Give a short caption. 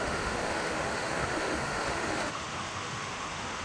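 Onions and whole spices frying in hot oil in a pot over a campfire, a steady sizzle, mixed with the rush of stream water and insects chirping in a fast, even pulse.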